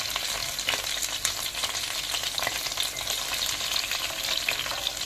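Cornflake-breaded chicken nuggets sizzling and crackling in hot vegetable oil in a frying pan. Wooden spatulas scrape and tap against the pan as the pieces are turned and lifted out.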